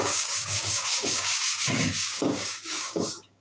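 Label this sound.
chalkboard eraser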